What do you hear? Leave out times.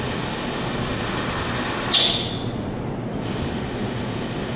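Gas hissing steadily out of a closed-circuit oxygen breathing apparatus while the drain valve is pressed.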